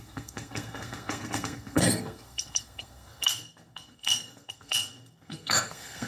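Hex key and small steel parts clinking against the steel slotter body and the metal workbench during hand assembly: soft handling noise, a clatter about one and a half seconds in, then four sharp, ringing metal clinks about a second apart.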